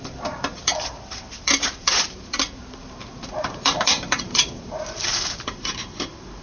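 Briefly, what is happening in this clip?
Irregular clicks, taps and knocks of a screwdriver and hard plastic parts as a scooter's fuel level sender and its locking ring are worked back into place on the fuel tank.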